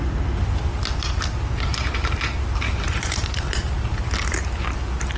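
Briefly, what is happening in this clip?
Corgi eating crispy fried sweet potato strips.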